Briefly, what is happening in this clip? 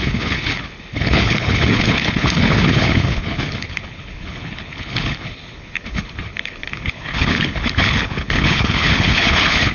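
Wind buffeting the microphone on an open ship's deck, over the rush of heavy seas breaking and sweeping along the hull.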